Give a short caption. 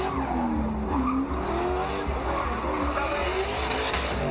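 Pickup truck doing burnout donuts: the engine is held at high revs, its pitch rising and falling over and over, while the rear tires spin and screech on the pavement.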